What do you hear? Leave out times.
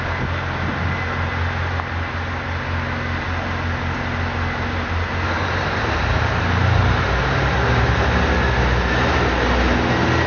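Five-car KiHa E120 and KiHa 110 diesel multiple unit pulling away and accelerating past.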